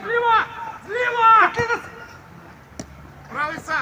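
Men shouting drawn-out calls to each other across a football pitch during play, in three bursts, with a short knock about three seconds in.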